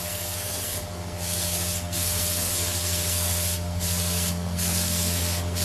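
Airbrush spraying paint in about six short bursts of faint hiss, each cut off as the trigger is let go, over a low steady hum.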